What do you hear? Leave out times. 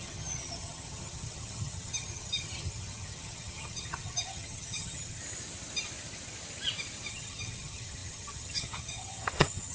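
Small birds calling.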